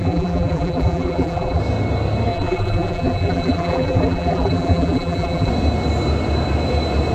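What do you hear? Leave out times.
WDP4D diesel-electric locomotive running light at slow speed, its 16-cylinder EMD two-stroke diesel engine giving a steady low rumble.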